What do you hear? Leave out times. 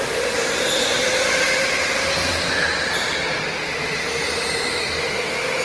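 Electric racing karts running on an indoor track: a steady motor whine that drifts slightly in pitch, over a haze of tyre and track noise.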